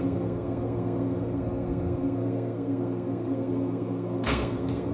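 Shinano Railway 115 series electric train standing at the platform, its onboard equipment giving a steady hum with several constant low tones. Near the end come two short hisses in quick succession.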